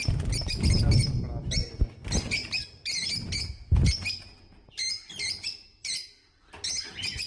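Caged lovebirds chirping in rapid, shrill calls, many at once, with a few low thumps about half a second in and about three and a half seconds in.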